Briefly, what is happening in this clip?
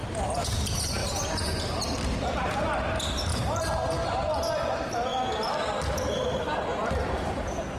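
Basketball dribbled and bouncing on a hardwood court, with players' voices calling out, echoing in a large sports hall.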